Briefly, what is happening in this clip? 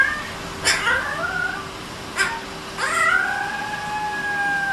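A very young husky-type puppy howling: about eight short, squeaky howls, each starting with a sharp yip and gliding down in pitch.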